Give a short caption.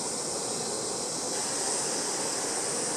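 A steady, high-pitched chorus of insects, even and unbroken.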